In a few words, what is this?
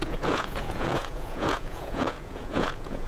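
ice chewing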